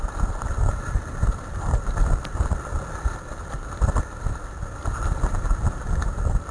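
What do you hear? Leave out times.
Wheeled dog-sled training rig running over a rough dirt trail, rattling and knocking constantly.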